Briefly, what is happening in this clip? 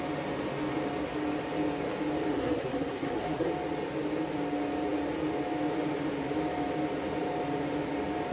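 Loud, steady whir of the high-speed cooling fans of running Antminer crypto-mining machines, with a steady hum at two pitches.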